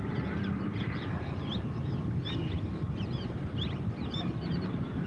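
Many small birds chirping in quick, overlapping calls, over a steady low rumble.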